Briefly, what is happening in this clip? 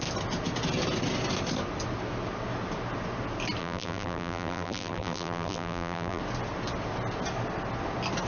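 A cardboard shipping box being handled and opened: irregular scrapes, taps and rustles of cardboard and packing tape.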